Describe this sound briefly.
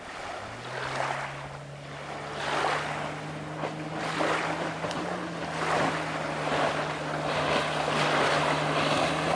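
1999 Johnson 25 HP two-stroke tiller outboard on an aluminum jon boat running at speed: its note drops in pitch as the boat passes and fades into the distance.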